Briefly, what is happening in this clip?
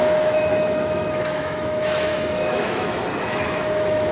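Steady machinery hum and noise in a railway depot hall, with a few scattered clanks.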